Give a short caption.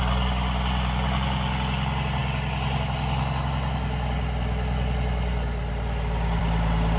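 Vintage John Deere two-cylinder tractor engine running steadily.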